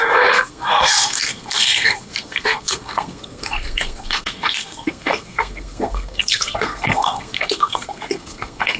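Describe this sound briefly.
A person chewing a consommé-dipped birria taco close to the microphone.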